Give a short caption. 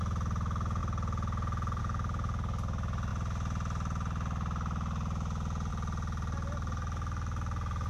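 VST Shakti 95DI Ignito power weeder's single-cylinder diesel engine chugging steadily under load as its tines till the soil between crop rows.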